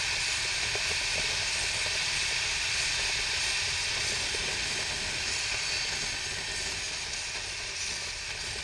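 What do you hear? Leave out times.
BMW R 1200 RT boxer-twin motorcycle riding at road speed: steady wind rush and hiss over an onboard camera.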